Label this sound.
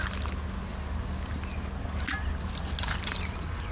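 clay pot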